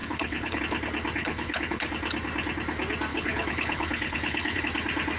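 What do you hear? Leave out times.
An engine running steadily at idle with a fast, even throb, with a few sharp clicks over it.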